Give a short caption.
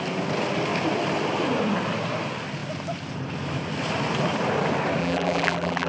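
A 2009 Toyota RAV4, stuck where it broke through ice, spinning its wheels in icy water and slush under engine power: a steady rush of churning water and spray.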